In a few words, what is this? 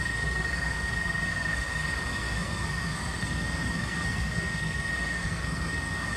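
machine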